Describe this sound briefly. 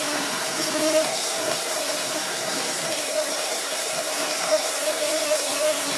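Wertheim 4412 cylinder vacuum cleaner running with a motorised brush-roll power head pushed across carpet: a steady motor whine over the rush of suction air.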